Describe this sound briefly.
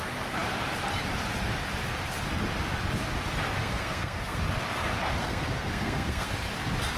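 Wind buffeting the microphone.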